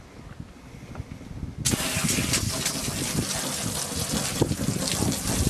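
Water spraying from a boat's washdown hose nozzle onto redfish fillets on the deck, a steady loud hiss that starts abruptly about one and a half seconds in as the trigger is squeezed.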